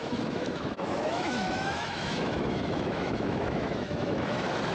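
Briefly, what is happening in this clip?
Steady, loud rushing of wind buffeting the microphone on a moving Sur-Ron electric dirt bike, with faint distant voices.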